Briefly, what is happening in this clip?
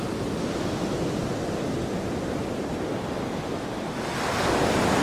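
Sea surf breaking on a beach: a continuous wash of waves.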